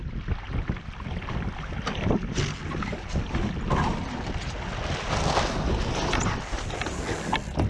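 Wind buffeting the microphone over water rushing and splashing along a Finn dinghy's hull, with scattered short knocks and a stretch of louder hiss about four and a half to five and a half seconds in.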